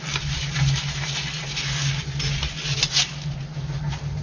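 Small clicks and rustling from plastic RC car parts and a hex driver being handled with gloved hands while screws are lined up. A steady low hum runs underneath.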